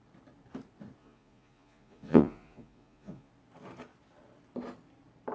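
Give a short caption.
Small wooden aging cask being handled on a desk: scattered wooden knocks and rubbing as it is worked on by hand.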